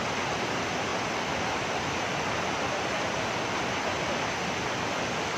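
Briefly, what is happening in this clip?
Rushing water of a waterfall and its stream, muddy and running high with monsoon rain: a steady, even rush.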